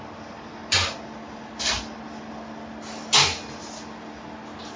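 Metal baking tray knocking as it is lifted out of an oven and set down on a gas hob's cast-iron grates: three short sharp knocks about a second apart, the last one loudest, over a steady low hum.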